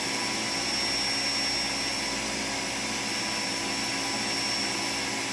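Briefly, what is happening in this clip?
Ninja Professional 1000-watt countertop blender switched on and running steadily, grinding a full jar of roasted peanuts into peanut butter. It starts abruptly, a loud rushing motor noise with a steady high whine over it.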